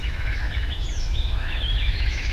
03:30 Berlin, Wuhletal - Wuhleteich, wetland